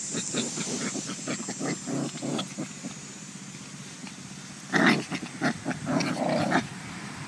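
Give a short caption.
Puppies play-fighting, growling in short bursts.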